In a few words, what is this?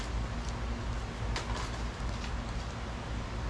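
fire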